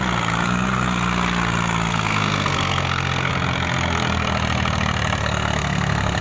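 Preet 955 tractor's diesel engine running steadily while the tractor balances on its rear wheels in a wheelie, its low engine note wavering slightly in pitch.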